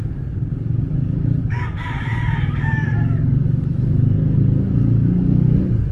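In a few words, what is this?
motorcycle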